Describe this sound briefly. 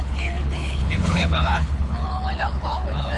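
Steady low rumble of a car's engine and tyres heard from inside the cabin while driving.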